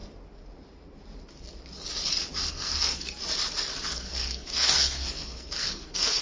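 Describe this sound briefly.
Tissue paper rustling and crinkling as it is pulled out of a box and unwrapped by hand.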